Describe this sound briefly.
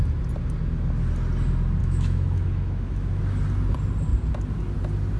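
Car engine and road noise while driving: a steady low hum.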